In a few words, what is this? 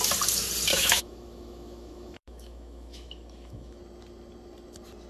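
water tap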